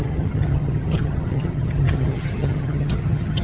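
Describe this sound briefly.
Steady low rumble of suburban street ambience, with scattered light clicks and ticks over it.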